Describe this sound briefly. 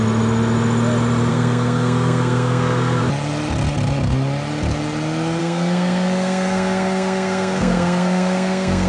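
Pickup truck engine held at high revs with only a slow creep upward while the rear tyre spins in a smoky burnout.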